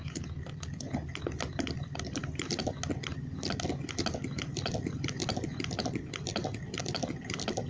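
A home-built magnetic Ringbom Stirling engine worked by hand, making many small, irregular clicks and light knocks, a few a second, as the magnet pulls the displacer up until it knocks against the top.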